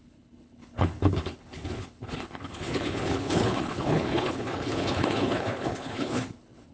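Snow shovel blade knocked down hard on the pavement once, with a few lighter knocks, then scraped along the ground pushing snow for about four seconds before stopping suddenly.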